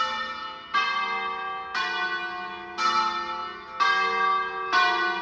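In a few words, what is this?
church bell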